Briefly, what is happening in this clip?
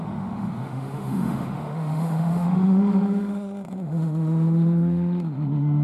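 Subaru Impreza rally cars at full throttle, their turbocharged flat-four engines revving hard as they pass, with some tyre squeal.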